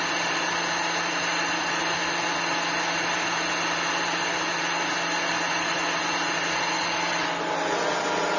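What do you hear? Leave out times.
CNC lathe turning a velocity stack dry: the spindle whines steadily while the tool cuts and chips come away.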